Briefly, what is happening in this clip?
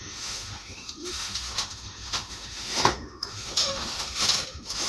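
Thin black plastic carrier bag crinkling and rustling as it is opened and worked over a steel bowl, in irregular crackles with a few sharper ones.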